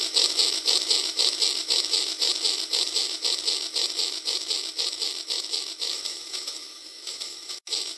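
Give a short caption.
Battery-powered toy steam train running along its plastic track: a quick, even mechanical clatter of its motor, gears and wheels.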